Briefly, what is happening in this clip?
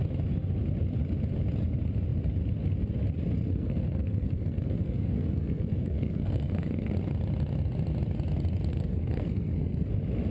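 Engines of a group of cruiser motorcycles running together as a steady deep rumble, with occasional revving as bikes pull away.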